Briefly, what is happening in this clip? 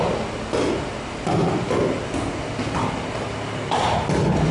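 A light hollow ball, most likely a woven takraw ball, being kicked around a circle of players.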